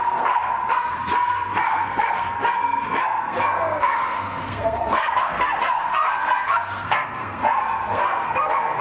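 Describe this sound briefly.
Small dogs barking and yipping, many calls overlapping without a pause.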